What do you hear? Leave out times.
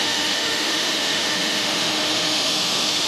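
Cook's AC-36 thin-kerf band sawmill running steadily, its engine held at a constant speed while the band blade, a little dull, cuts lengthwise through a large red oak log.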